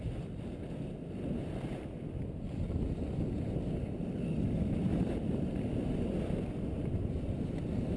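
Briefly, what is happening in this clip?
Wind buffeting the camera's microphone during a fast ski descent, a loud low rumble mixed with the hiss of skis on the snow.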